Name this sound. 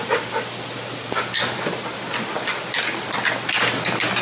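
dog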